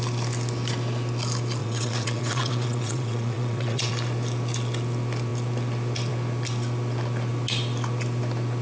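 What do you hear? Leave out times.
Close-up chewing and biting into a crispy breaded fried chicken wing, with scattered sharp crunches.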